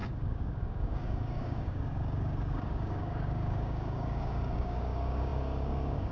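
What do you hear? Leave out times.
Royal Enfield Himalayan 450's single-cylinder engine running as the motorcycle rides over a wet gravel road.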